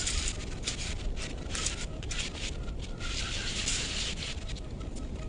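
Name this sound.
cat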